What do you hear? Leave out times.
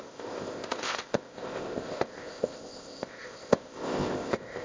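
Astra Swamp Beast multi-shot firework cake firing.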